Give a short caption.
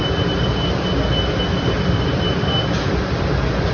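Steady low rumble and hiss inside a WMATA 7000-series Metro railcar at a station stop.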